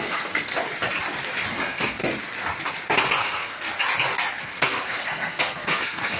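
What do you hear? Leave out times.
Large hailstones falling hard: a dense, continuous clatter of many small impacts over a steady rushing noise.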